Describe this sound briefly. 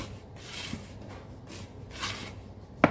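Silicone spatula stirring dry flour and sugar in a mixing bowl.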